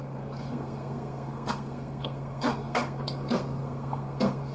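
Eating sounds at a meal: a scatter of short, sharp clicks and smacks from chopsticks on dishes and chewing, about six in five seconds, over a steady low hum.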